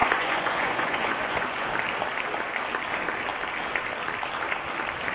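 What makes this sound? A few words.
crowd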